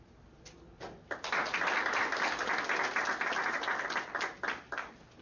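Audience applauding. It starts about a second in, holds for roughly three and a half seconds and dies away with a few last claps.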